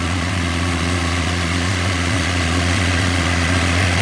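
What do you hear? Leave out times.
Diesel engine of heavy road-construction machinery running steadily with a deep, constant hum.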